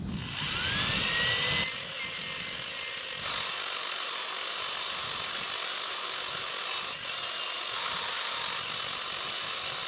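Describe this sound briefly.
Power drill spinning a mixer paddle through two-part epoxy (part A and part B) in a plastic bucket.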